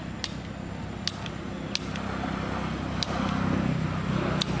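A motor vehicle's engine running in the background, a low hum that grows louder about three seconds in, with sharp, short clicks at irregular intervals, about one to two a second.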